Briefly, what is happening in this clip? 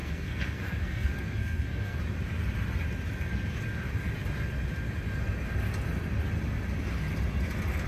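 Freight cars (tank cars, covered hoppers and boxcars) rolling past: a steady rumble of steel wheels on rail, with a faint high squeal that comes and goes.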